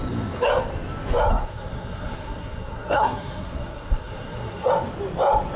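A dog barking: six short, separate barks spaced about a second apart, over steady background noise.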